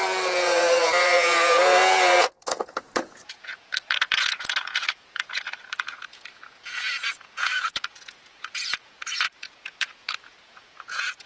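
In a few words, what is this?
power tool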